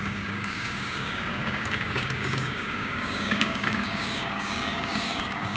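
H0-scale model tram running on metal track: a steady hiss of its small electric motor and wheels, with occasional light clicks from the wheels over rail joints.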